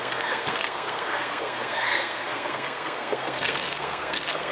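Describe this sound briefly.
Shallow rocky stream running over stones, a steady babbling rush of water, with scattered short chirps above it.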